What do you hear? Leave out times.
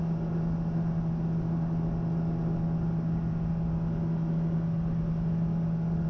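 Boat's outboard engine running at a steady cruising speed, a constant hum with a low rush beneath it that does not change.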